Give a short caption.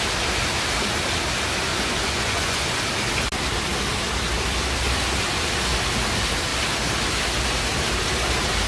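Steady rain falling on the leaves of a shrub: an even, unbroken hiss.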